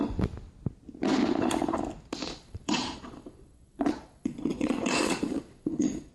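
Plastic toy figures and accessories being handled and set down on a wooden floor: irregular clicks, taps and rustling.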